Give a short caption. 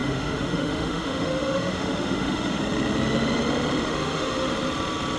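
Honda Gold Wing touring motorcycles riding in a group: steady engine hum with road and wind noise.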